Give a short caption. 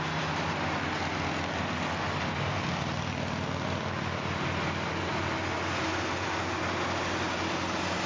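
Steady interstate highway traffic: a continuous wash of tyre and engine noise from vehicles passing below, with a low engine drone running underneath.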